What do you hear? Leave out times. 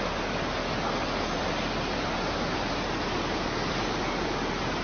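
Bhagirathi river (the upper Ganges) rushing, a steady noise of fast-flowing water.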